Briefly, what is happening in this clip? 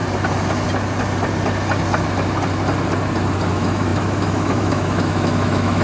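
Komatsu D85EX crawler bulldozer's diesel engine running steadily while the dozer pushes a blade-load of earth and rock, growing louder as it comes closer.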